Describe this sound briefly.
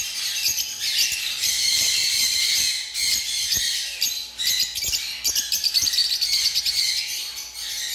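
A group of caged lovebirds chattering in rapid, shrill, high-pitched chirps, almost nonstop with a few brief pauses.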